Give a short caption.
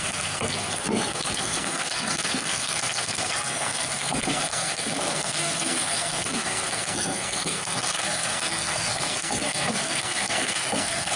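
Sliced shallots and red chilies sizzling in hot oil in a frying pan, stirred with a wooden spatula that knocks and scrapes against the pan now and then.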